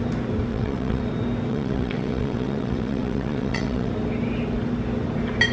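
A metal utensil clinking and scraping on a plate a few times while muffin is eaten, with a small cluster of clinks near the end, over a steady low hum.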